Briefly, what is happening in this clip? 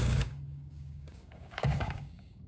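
Screwdriver taking out the top-cover screws of a Husqvarna 51 chainsaw and the cover being lifted off.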